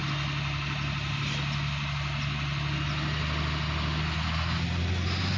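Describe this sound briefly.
Engine of a large vehicle running steadily as it drives, heard from inside the cab.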